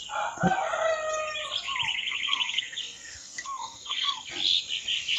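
Several caged songbirds singing at once, among them a red-cowled cardinal (galo-de-campina): a rapid trill about one and a half seconds in and short down-slurred whistled notes repeated throughout.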